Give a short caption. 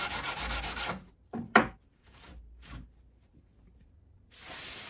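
A knife handle being hand-sanded with sandpaper on a block, in quick, even back-and-forth rubbing strokes.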